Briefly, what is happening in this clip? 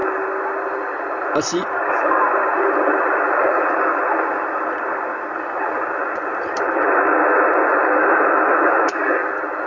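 CB transceiver's loudspeaker hissing with static in USB (single sideband) mode on 27.305 MHz, a weak distant station garbled and barely audible under the noise.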